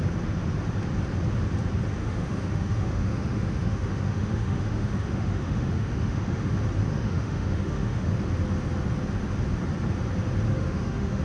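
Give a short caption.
Steady low rumble and rush of air inside the cabin of a Boeing 787-9 airliner in flight, with a faint steady hum above it.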